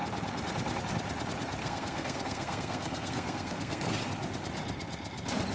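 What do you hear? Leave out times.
Small tractor's engine running steadily while the round baler behind it works and drops a finished straw bale.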